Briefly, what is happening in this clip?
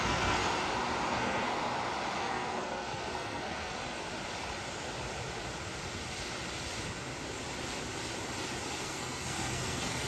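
ATR 72-500 turboprop airliner with its Pratt & Whitney PW127 engines running on the runway: a steady propeller and engine drone. It grows louder as the plane comes close.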